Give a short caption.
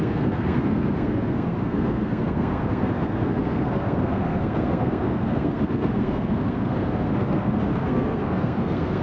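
Steady road noise of a car cruising at freeway speed: tyre and engine hum, even and unbroken.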